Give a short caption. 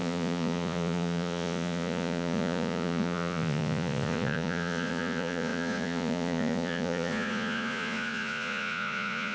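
Ford crew-cab diesel pickup doing a burnout: the engine revs climb and fall again and again over a steady high tyre screech. The sound breaks off abruptly a few times between takes.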